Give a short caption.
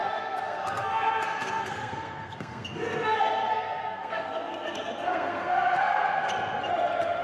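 Indoor handball game: the ball bouncing and slapping on the court, with players' voices calling out, echoing in a large sports hall.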